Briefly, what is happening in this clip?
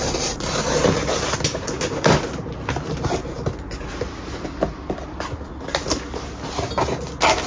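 Cardboard parcel being unboxed by hand: packing tape torn off, flaps pulled open, and kraft honeycomb paper and a clear plastic bag crinkling.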